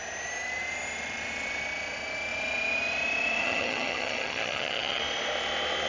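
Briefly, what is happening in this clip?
Electric RC helicopter, a FlyWing FW450 V3, spooling up on the ground.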